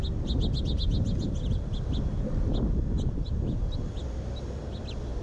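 Small songbirds chirping: a quick run of about a dozen high chirps near the start, then scattered single chirps, over a steady low rumble.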